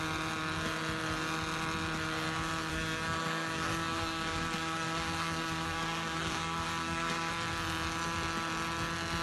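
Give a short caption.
Off-road race buggy's engine running at a steady high speed, heard from a vehicle pacing alongside, with road and wind noise.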